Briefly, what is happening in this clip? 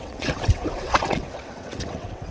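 Fast river current running over a stony bed, with irregular crunches and clicks of footsteps on the cobble bank.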